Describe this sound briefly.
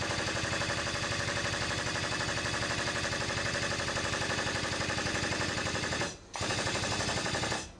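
A body-straightening rig's pump runs loudly with a fast, steady chatter as it pulls out the crumpled rear of a car body.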